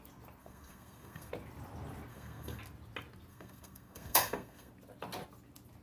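An old water pump being worked loose and pulled out of a car engine's front cover by hand: metal parts clink and knock against the engine, with the sharpest knock about four seconds in. Coolant drips and trickles from the opened pump housing.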